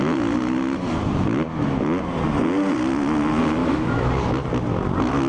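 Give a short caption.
A motocross bike's engine heard from the rider's helmet while racing, revving up and down over and over as the throttle opens and closes through the corners and straights, with a rush of wind and track noise underneath.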